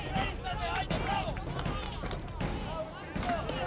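Several people shouting over one another, with a few short knocks of blocks being thrown down and stacked on the platform.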